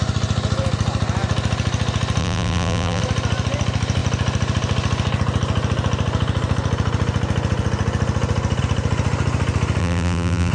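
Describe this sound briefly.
A Quick G1000 two-wheel hand tractor's single-cylinder diesel engine running steadily with an even, rapid beat, working through a flooded rice paddy.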